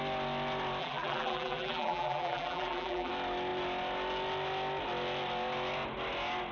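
Muscle car engine held at high revs during a donut burnout, with the spinning rear tires squealing under it. The engine note holds steady, stepping in pitch about a second in, two seconds in and again about five seconds in.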